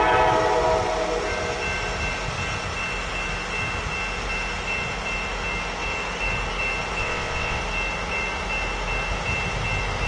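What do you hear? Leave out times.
Freight train approach.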